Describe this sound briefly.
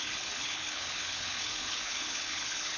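Cordless drill spinning a wire brush against the rusty steel deck of a rotary cutter, scouring off rust and paint: a steady abrasive hiss with a thin, high motor whine.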